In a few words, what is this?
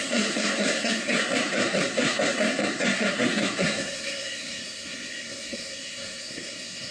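steam locomotive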